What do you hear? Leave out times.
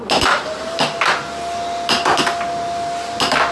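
Plastic air hockey strikers and puck clacking as they knock together and off the table's rails, in quick, irregular sharp hits.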